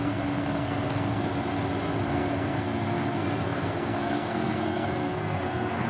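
Drag car's engine held at steady revs during a burnout, its rear tyres spinning on the pavement.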